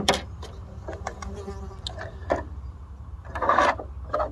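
Small clicks and plastic rustles as a radio-controlled funny car's Lexan body shell is unclipped and lifted off its chassis by hand, over a steady low rumble.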